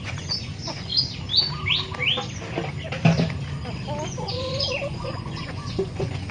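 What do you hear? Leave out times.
Chickens clucking softly while feeding, with runs of short, high, falling chirps.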